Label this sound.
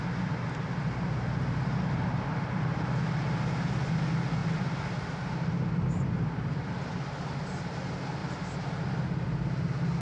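car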